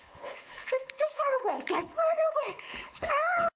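A person's high, wavering wordless cries and whimpers, several in a row with the pitch bending up and down, cut off suddenly near the end.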